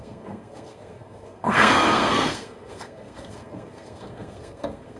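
A man sighing: one long exhale of about a second, a third of the way in.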